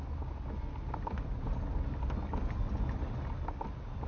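A car driving on a wet dirt road, heard from inside the cabin: a steady low rumble from engine and tyres, with irregular small knocks and ticks from the road surface.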